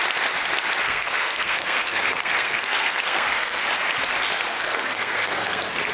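Audience applauding steadily, with a dense patter of claps, beginning to die down at the very end.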